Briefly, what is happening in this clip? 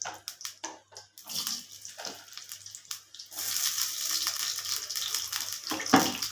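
Potato pieces frying in hot oil in a wok: a few scattered crackles.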